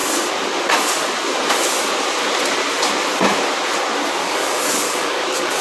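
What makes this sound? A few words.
knocks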